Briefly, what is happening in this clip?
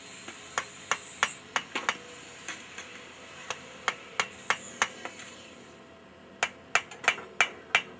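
Hand hammer striking red-hot steel on an anvil: the blade of a tomahawk being forged from a railroad spike.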